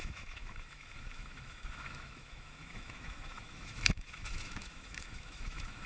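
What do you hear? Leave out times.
Mountain bike descending a dirt singletrack at speed: wind buffeting the microphone with a low rumble, over the noise of the tyres on dirt and the bike rattling. Sharp knocks from bumps come now and then.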